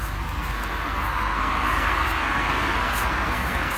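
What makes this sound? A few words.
traffic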